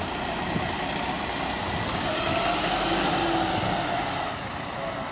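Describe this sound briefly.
Rear-engined diesel city bus pulling away and accelerating.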